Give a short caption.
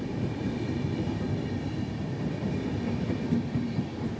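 Passenger coaches of an express train running past at speed.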